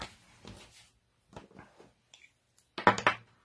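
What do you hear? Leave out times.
Clicks and knocks of plastic craft supplies handled on a tabletop.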